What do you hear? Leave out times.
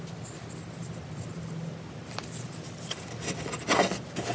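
Hobby knife blade cutting and shaving a small wooden bird carving in quick short strokes: dry scraping and clicking of the blade in the wood. The cutting comes in two spells.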